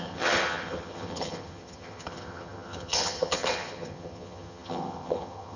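Small metal tools and a steel bracket being handled while the grinder's eye-shield bracket is screwed on: scattered sharp metallic clicks and taps, the loudest two close together about three seconds in, with some soft rustling at the start.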